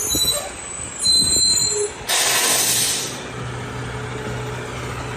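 Mack Granite garbage truck rolling to a stop; about two seconds in its air brakes let out a sudden loud hiss that dies away within a second. The diesel engine then idles with a steady low hum.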